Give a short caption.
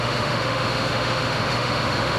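Caterpillar 140M2 motor grader's diesel engine idling steadily while it warms up in freezing cold.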